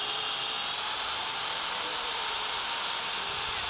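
Black & Decker power drill running steadily, its bit boring a tap hole into a maple trunk, with an even motor whine.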